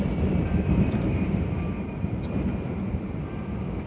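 Steady low rumble of a Shinkansen bullet train's passenger cabin while the train runs, with a faint steady high whine.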